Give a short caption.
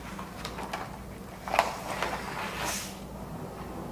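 Rustling and crinkling of a thin plastic inner sleeve as a vinyl LP is slid into it, pressed on and slid back out, in irregular bursts.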